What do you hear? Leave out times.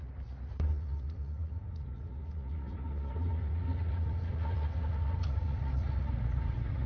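A few light clicks of wiring being handled.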